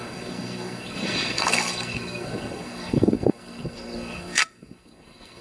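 A small hooked fish splashing as it is lifted from the water and swung aboard a boat, then a couple of heavy thumps of handling against the boat and a single sharp click, over a steady low hum.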